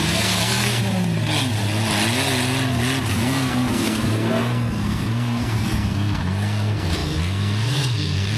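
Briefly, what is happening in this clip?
Off-road 4x4's engine revving up and down again and again as it drives a rough dirt course, over a steady lower engine hum.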